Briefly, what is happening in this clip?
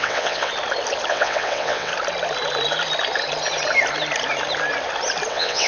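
Shallow forest stream running and splashing over rocks, with short, high chirps of small birds scattered throughout.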